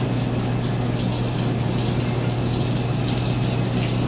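Steady commercial-kitchen background noise: an even hiss over a constant low hum, with one light click near the end.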